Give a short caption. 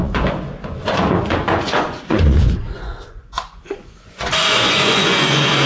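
Power tools on the steel roll cage of a pickup.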